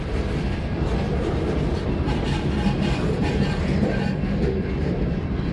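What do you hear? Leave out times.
A Canadian Pacific freight train rolling past. The rumble of its wheels on the rail is steady, with repeated clicks as the wheels pass over the rail joints.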